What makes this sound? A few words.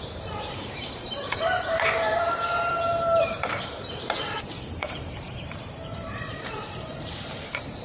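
rooster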